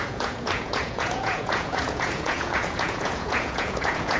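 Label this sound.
applause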